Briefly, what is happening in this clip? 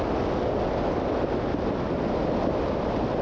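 A car driving at road speed: steady tyre and wind noise.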